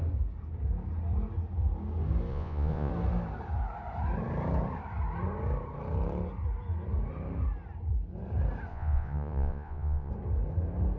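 Mercedes C63 AMG's V8 revving hard while drifting, its pitch rising and falling again and again over a heavy low rumble, with tyres skidding and squealing on the tarmac.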